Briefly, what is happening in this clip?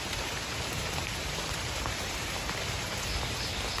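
Rain falling: a steady hiss with scattered single raindrops ticking sharply.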